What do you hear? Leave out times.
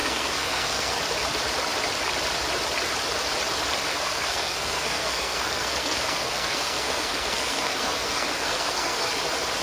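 Shallow mountain river flowing over rocks and pebbles: a steady, unbroken rush of water.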